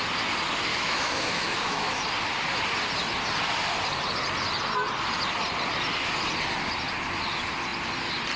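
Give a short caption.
Steady city street traffic noise.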